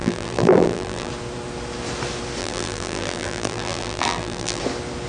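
Handling sounds of a disposable dust mask being unwrapped and put on: a short rustle about a second in, then three sharp snaps as the elastic straps are pulled over the head, over a faint steady hum.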